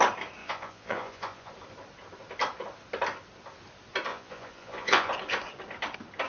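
Irregular light metal clicks and taps as an adjustable spanner is adjusted and fitted onto a crosshead basin tap's brass headgear, with pump pliers gripping the tap body.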